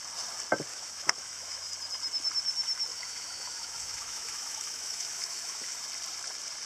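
Steady high hiss of a fast-running electric radio-controlled model boat and the water it throws up. Two sharp clicks come about a second in, and a brief fluttering run of quick pulses follows a little later.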